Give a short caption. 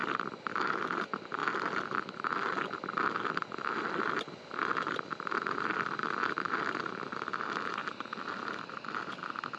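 Stainless percolator coffee pot heating on a gas-canister camp stove: a steady bubbling and hissing with brief dips.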